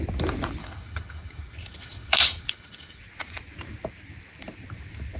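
Small clicks and taps of hard plastic and metal button parts being handled in a fabric cover button kit, with one sharp, louder click about two seconds in.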